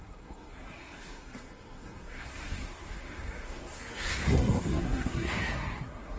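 Arrma Typhon radio-controlled car's electric motor whining in short rising bursts as it accelerates over tarmac, with tyre noise. It is loudest about four and a half seconds in, with a low rumble as the car comes close.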